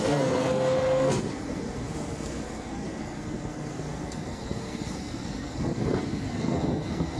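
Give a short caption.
Fishing boat's engine running steadily with a low hum.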